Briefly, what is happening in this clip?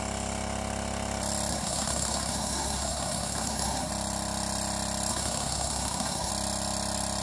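Small engine-driven water pump running steadily at constant speed, pumping water out of the pond through its suction hose.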